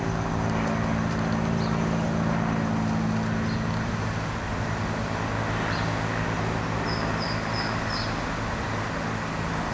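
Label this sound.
engine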